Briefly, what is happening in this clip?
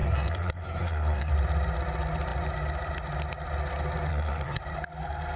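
Victory Cross Country motorcycle's V-twin engine running steadily at road speed, its pitch shifting a little with the throttle. Wind rush and the hiss of tyres and spray on the rain-soaked road run through it, with occasional sharp taps.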